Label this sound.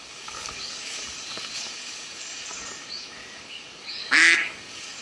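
animal call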